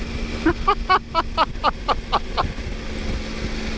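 Triumph Tiger 955i's three-cylinder engine running steadily at cruising speed, with wind buffeting the microphone. Starting just over half a second in, a quick run of about nine short falling chirps, about four a second, lasts roughly two seconds.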